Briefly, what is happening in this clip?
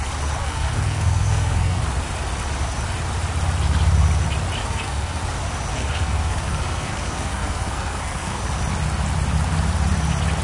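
Low, uneven rumble over the steady hiss of a shallow stream flowing over stones.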